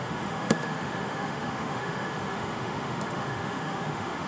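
Steady hiss of room and microphone noise with a faint high whine, and one sharp click a little under a second in.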